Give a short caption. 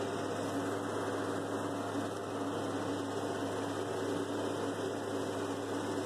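Farm tractor engine running steadily as the tractor drives along, heard from inside its cab.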